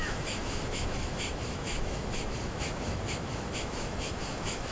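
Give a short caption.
Breath of fire.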